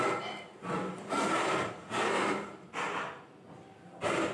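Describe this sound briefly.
A string of short, irregular rubbing and rustling noises right at the microphone: hands handling a smartwatch and fitting its magnetic charging cable.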